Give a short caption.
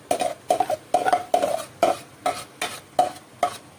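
Boiled rice being tipped from a metal pot into a frying pan.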